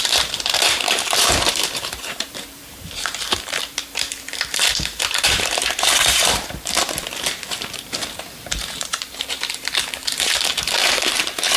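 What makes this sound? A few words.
card pack wrapper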